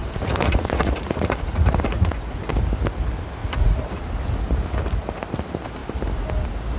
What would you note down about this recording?
Wind and flags, Zoom H6 + Rode NT4